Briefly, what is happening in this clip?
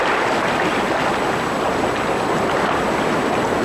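Sea surf surging and washing over rocks.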